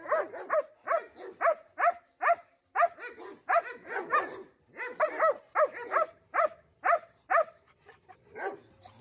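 German shepherd-type dog barking aggressively in a rapid run, about two to three barks a second, with a short pause about eight seconds in.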